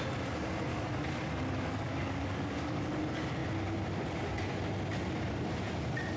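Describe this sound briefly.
MF67C2 Paris metro train at a station.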